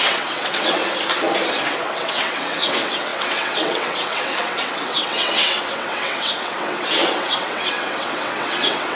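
Birds chirping repeatedly in short calls, with no speech.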